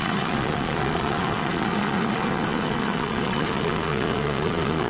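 Helicopter flying close by, its turbine engine and rotor running steadily and loudly, with a thin high whine over the low rotor tones.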